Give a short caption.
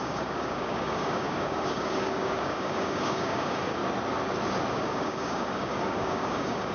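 Steady, loud hum of a stationary InterCity 225 electric train's on-board equipment at the platform, under a train shed.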